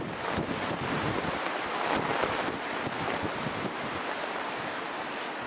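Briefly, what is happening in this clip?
Wind gusting across the microphone.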